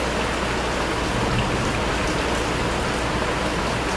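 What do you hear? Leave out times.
Steady rain falling, an even hiss with no thunder.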